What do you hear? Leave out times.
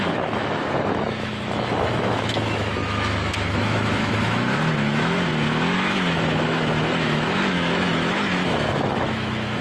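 Turbocharged Rotax V-twin engine of a Can-Am Maverick 1000R Turbo X ds side-by-side running under way, its pitch rising and falling again and again with the throttle. A steady noisy rush of driving runs beneath it.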